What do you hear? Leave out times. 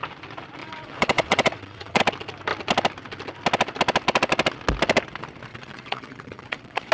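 Paintball markers firing.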